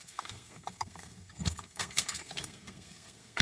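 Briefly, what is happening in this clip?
A bunch of keys jangling, with a string of irregular sharp metallic clicks.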